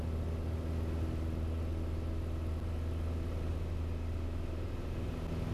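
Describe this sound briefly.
Piper Cherokee 180's four-cylinder Lycoming engine and propeller, heard from inside the cabin.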